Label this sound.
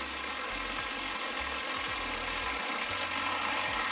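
power tool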